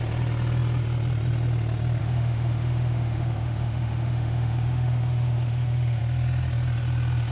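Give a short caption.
MV Agusta Brutale 1000RR's 998 cc inline-four idling steadily.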